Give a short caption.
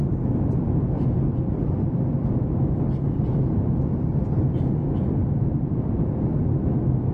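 Steady jet cabin drone heard inside a Boeing 737 MAX airliner in flight: the CFM LEAP-1B turbofan engines' low hum under the rush of air past the fuselage, holding an even level throughout.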